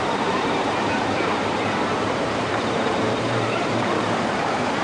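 Steady rushing background noise with faint, indistinct voices.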